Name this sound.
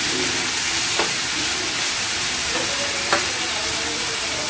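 frying meat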